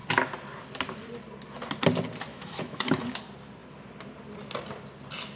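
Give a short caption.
A handful of sharp clicks and light knocks at irregular intervals over a faint steady hum.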